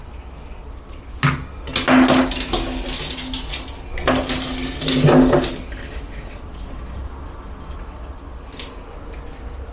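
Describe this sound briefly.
Handling noises of thin fairy-light wire and a plastic bulb housing.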